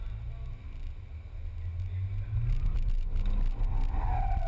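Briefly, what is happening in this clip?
Corvette Z06's 7.0-litre V8 heard from inside the cabin.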